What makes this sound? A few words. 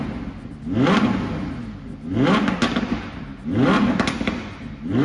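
car engine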